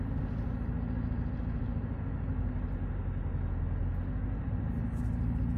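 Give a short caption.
Steady engine drone and road noise from inside a pickup truck's cab while driving, the engine note shifting a few times as speed changes.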